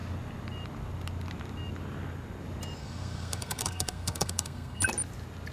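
Laptop keyboard typed on, a quick run of keystrokes starting about halfway through and ending with a couple of sharper key presses near the end, as a password is entered. Under it a steady low hum and faint short beeps about once a second.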